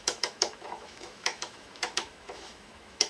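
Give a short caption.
Rotary selector switches on an Airbus A320 ATC/TCAS control panel being clicked through their detents.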